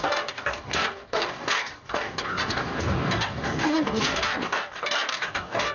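Wooden ladder knocking and creaking under a person's feet and hands as he climbs it, with repeated short knocks and clothing rustle.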